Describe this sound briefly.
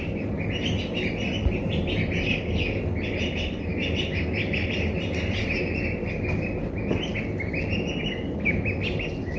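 A group of ducklings peeping constantly, many high-pitched chirps overlapping with only short gaps.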